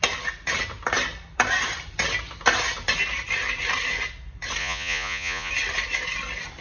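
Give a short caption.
Metal spatula scraping and knocking rapidly against a metal wok, stir-frying frog pieces.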